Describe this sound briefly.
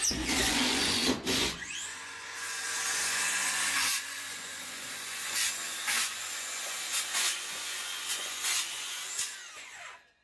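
Power tools.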